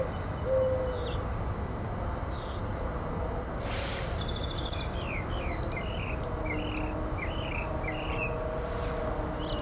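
Ruby-throated hummingbird giving a rapid series of short, falling chip notes, thickest in the second half, over a low steady background rumble. A few short low steady tones near the start are the loudest sounds.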